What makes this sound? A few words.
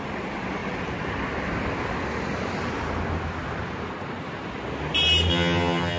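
traffic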